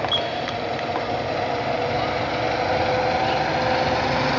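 A motor vehicle's engine running with a steady hum, slowly getting a little louder.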